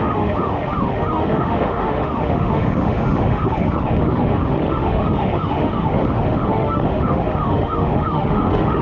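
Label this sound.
siren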